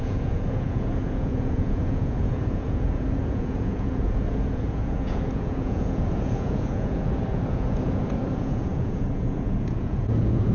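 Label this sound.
ship engine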